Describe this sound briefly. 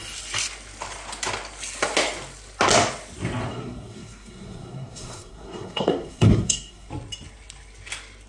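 A spatula stirring and scraping beaten eggs in a small frying pan as they begin to scramble, with irregular scrapes and light clinks against the pan.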